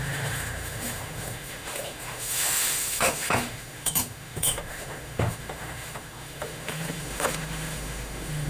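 A metal spoon clinking against a ceramic cup: a handful of sharp clinks in quick succession about three to five seconds in, then a few fainter taps.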